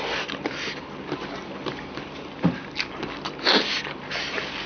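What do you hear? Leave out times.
Close-up eating sounds from people eating rice by hand: chewing and mouth noises, with fingers scraping rice across a steel plate and scattered sharp clicks.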